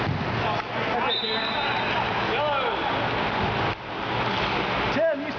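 Distant players' shouts and calls across an indoor soccer pitch over a steady rushing background noise, with a louder shout near the end.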